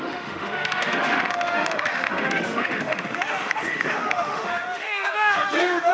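A sideline crowd of spectators and players shouting and cheering over one another, many voices at once with some sharp claps, as a point is scored.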